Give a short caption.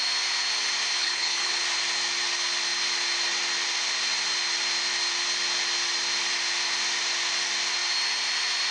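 Work Sharp Ken Onion Edition electric belt sharpener running steadily, its abrasive belt grinding a chisel's steel: an even grinding hiss with a constant high whine.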